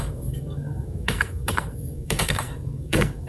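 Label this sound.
typing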